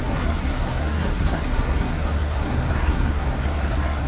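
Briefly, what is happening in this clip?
A 2004 Blue Bird 3800 school bus running down the road, heard from inside the cab: the DT466E diesel engine's steady low drone with road noise.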